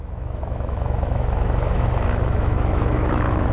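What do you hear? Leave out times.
Helicopter sound.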